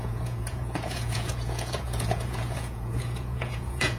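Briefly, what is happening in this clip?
Steady low electrical hum with scattered light clicks and taps, a few of them sharper and louder.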